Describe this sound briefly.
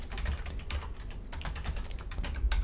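Typing on a computer keyboard: a steady run of key clicks as a terminal command is typed.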